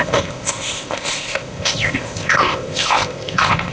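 Sour Pop Rocks candy being chewed in the mouth: faint, irregular crunches and small crackles at an uneven pace.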